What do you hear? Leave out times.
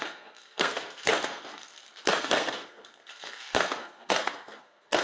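Fireworks display.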